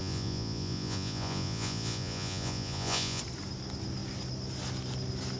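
Insects trilling steadily at a high pitch over the rustle of footsteps walking through woodland brush. Two sharp clicks a little after three seconds stand out as the loudest sounds, and a low steady hum comes in about four seconds in.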